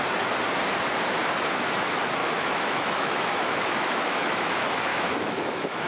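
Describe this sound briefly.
Steady rushing of a huge waterfall, a wide curtain of water plunging into its basin.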